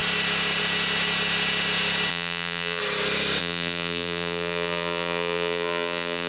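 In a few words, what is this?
lawn edger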